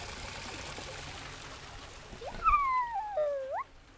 Townhall - Mairie de Schiltigheim, France - The fountain with some kids around
A fountain near by the townhall of Schiltigheim, in France.